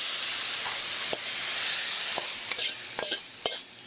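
Hot stir-fry of fish and fresh green peppercorns sizzling as it slides out of a wok onto a plate. A metal spatula scrapes and clicks against the wok, and the clicks take over near the end as the sizzle dies down.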